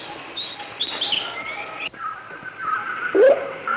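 Birds calling on an old film soundtrack: quick high chirps for the first two seconds, then a sudden cut to a different bird's repeated warbling call with a lower swooping note near the end.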